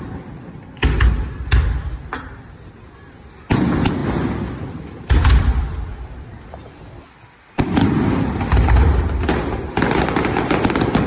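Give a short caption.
Aerial fireworks shells bursting.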